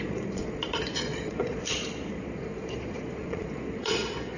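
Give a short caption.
Metal fork and spoon clinking and scraping against a plate during a meal: irregular sharp clinks, a few at a time, some louder than others.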